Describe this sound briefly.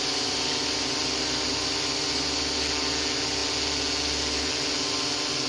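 XAircraft X650 quadcopter's electric motors and propellers whining steadily while it hovers close by.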